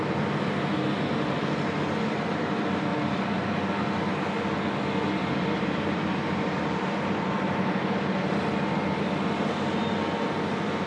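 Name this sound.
scraper engine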